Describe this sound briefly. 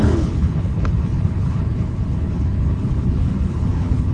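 Dodge Charger Scat Pack's 392 HEMI V8 through a catless exhaust, heard from inside the cabin while cruising.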